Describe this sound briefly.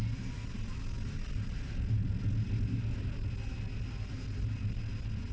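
Tram running along the track: a steady low rumble from the wheels and running gear.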